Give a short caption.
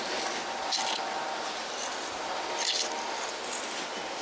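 Rusty old tin snips cutting a thin metal strip.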